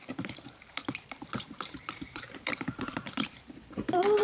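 Plastic spoon clicking and tapping against the sides of a plastic tub while stirring detergent into water, in quick irregular taps. Near the end a girl's voice holds one long note for about a second, dropping in pitch as it stops.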